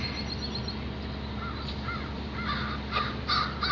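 A bird calling in quick runs of short rising-and-falling notes, about four a second, starting about one and a half seconds in, over a steady low hum.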